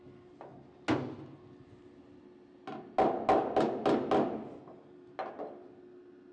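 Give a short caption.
Hammer tapping the ute's replacement steel roof gutter up into line.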